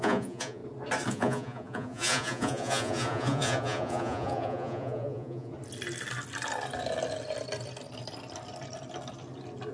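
A few sharp plastic knocks as a plastic sieve and jug are handled, then hibiscus tea pouring from a plastic jug into a plastic bottle. Near the end the pouring sound rises in pitch as the bottle fills.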